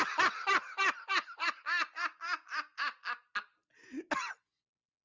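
A man laughing hard, a long run of rapid 'ha' bursts at about four a second that taper off about three and a half seconds in.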